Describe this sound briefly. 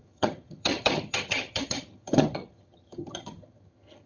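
Metal clicks and clunks from a small pit-bike engine's gearbox as it is shifted through its gears by hand and its shaft turned, while the freshly assembled gear selection is checked.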